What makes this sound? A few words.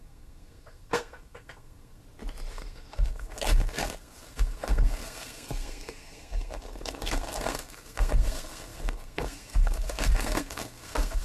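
shrink wrap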